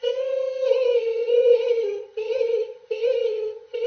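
A woman's singing voice demonstrating a vocal riff: a long held note whose pitch bounces in small turns, then three short wavering phrases that settle slightly lower, the sound bounced around rather than sung straight.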